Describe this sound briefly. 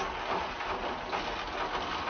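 Water pouring from a plastic watering can onto potted plants.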